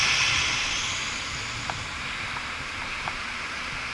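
Steady rush of wind and road noise on a camera mounted on a moving bicycle, with a louder rush fading over the first second and a few faint ticks.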